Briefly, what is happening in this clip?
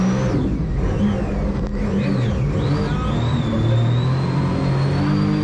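Supercharged mini jet boat running at speed.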